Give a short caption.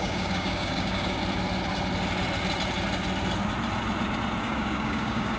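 Engine of a small crane truck idling steadily with a constant low hum, running to power the truck-mounted boom crane.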